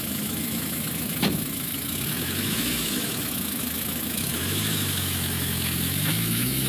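Small Ford hatchback's engine idling, with one sharp knock a little under one and a half seconds in. Over the last few seconds the engine note rises steadily as the car pulls away.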